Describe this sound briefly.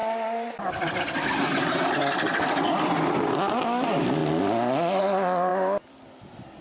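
Rally car engines at full throttle, several cars one after another: a Ford Fiesta R5 passing close, a Peugeot 208 pulling away with its engine note rising and falling.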